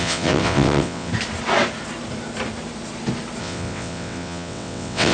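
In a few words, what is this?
knocks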